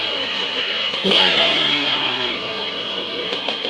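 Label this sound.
dirt bike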